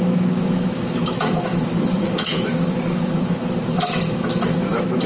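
Steel wrench clinking against a hot iron railing bar clamped in a vise as it is fitted and turned to untwist the bar: several sharp metal clicks, the loudest about two seconds in, over a steady low hum.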